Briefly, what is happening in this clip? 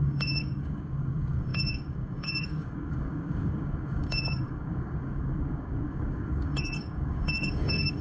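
Fujikura 70R+ fusion splicer giving short key-press beeps as its menus are stepped through, about ten in all, some single and some in quick runs of two to four.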